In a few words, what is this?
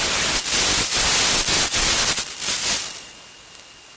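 radio static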